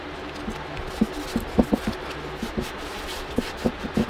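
Light, irregular tapping and rubbing from hands pressing and smoothing a masking-tape stencil onto a sign blank, with a cluster of small knocks about a second in and more near the end.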